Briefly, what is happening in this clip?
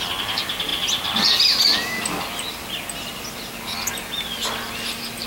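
Small birds of a ground-feeding flock chirping and calling.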